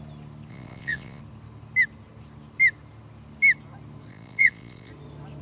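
An osprey calling: five short, sharp whistled notes, each dipping in pitch, given about one a second, the first one fainter than the rest.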